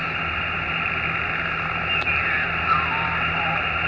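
Xiegu X6100 HF transceiver's speaker hissing with band noise on 20-metre upper sideband as the dial is tuned upward. About two seconds in, a whistle falls steadily in pitch as the tuning sweeps past a carrier.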